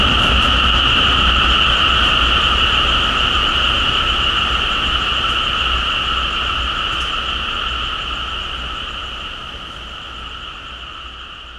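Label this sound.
frog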